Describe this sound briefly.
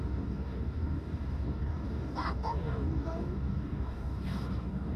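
Steady low road and engine rumble inside a moving car's cabin.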